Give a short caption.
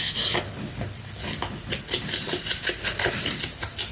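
Foam ink blending tool dabbed and rubbed along the edges of a paper pocket: faint, quick scratchy pats of foam on paper mixed with paper rustling.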